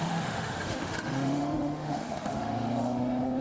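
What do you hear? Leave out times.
Subaru Impreza rally car's flat-four engine driven hard on a gravel forest stage.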